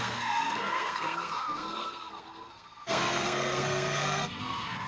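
Razor Crazy Cart drifting on concrete: tyres skidding and squealing over a running motor. About three seconds in, the sound cuts suddenly to a louder, steady motor tone.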